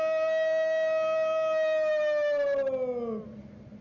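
A parade commander's drawn-out shouted word of command, held loud and steady on one pitch for about three seconds, then dropping in pitch and dying away near the end.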